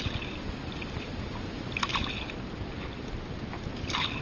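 A canoe paddle dipping and pulling through lake water: three splashy strokes about two seconds apart, over a low steady rumble.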